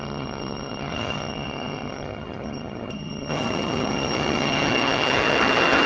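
Quadcopter's electric motors and propellers spinning, slowed to half speed so everything sounds lower: a steady whine over a rushing hum. It grows louder and fuller about three and a half seconds in.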